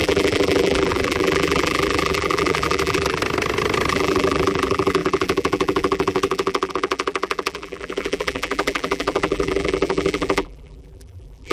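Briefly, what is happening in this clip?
iRobot Looj 330 gutter-cleaning robot running in a rain gutter, its drive motor and spinning auger making a steady, rattly mechanical whir.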